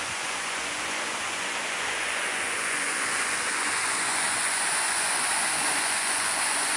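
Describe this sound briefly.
Waterfall rushing steadily: a thin cascade falling down a rock face and splashing onto a wet stone ledge.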